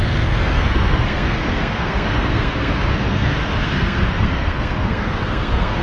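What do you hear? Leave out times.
Open-air city street noise: a steady hiss of passing traffic, with wind rumbling on the microphone.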